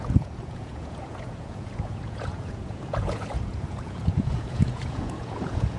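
Shallow lake water sloshing and splashing as a Great Dane wades and dips its head into the water, in irregular small splashes. Low wind rumble on the microphone underneath.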